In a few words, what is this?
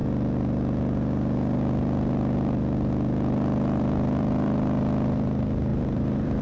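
motorcycle engine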